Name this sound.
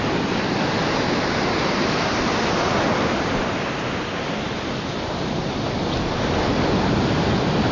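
surf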